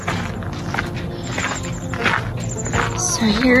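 Footsteps on a gravel driveway, irregular steps as someone walks with the camera. Near the end a loud, wavering whine comes in.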